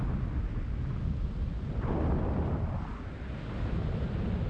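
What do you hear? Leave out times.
Wind buffeting the camera's microphone during flight under a parachute canopy.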